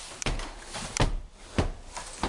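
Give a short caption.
Irregular knocks, clicks and thumps of someone moving about a cabin room: footsteps on the floor and handling noises.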